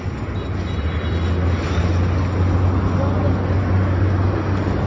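Road traffic: a low engine rumble from passing vehicles over steady street noise, growing a little louder through the middle.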